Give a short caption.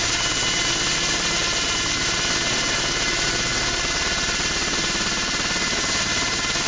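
Ultrasport 496 light helicopter hovering just above the ground, its engine and main rotor running steadily at hover power.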